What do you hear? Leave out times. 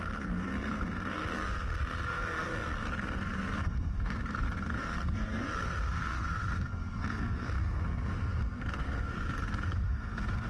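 Kawasaki KDX220 dirt bike's two-stroke single-cylinder engine running under riding load, its revs rising and falling over and over with the throttle.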